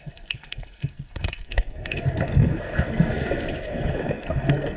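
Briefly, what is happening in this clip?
Water sloshing and splashing in irregular surges, with many sharp knocks and clicks scattered throughout.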